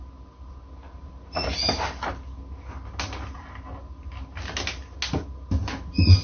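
Plastic sheet of foil iron-on vinyl crinkling and rubbing as it is pressed and smoothed by hand onto a sticky cutting mat, in irregular rustles and short crackles starting about one and a half seconds in.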